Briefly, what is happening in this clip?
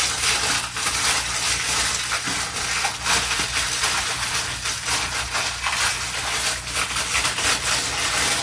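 Cat eating from its bowl.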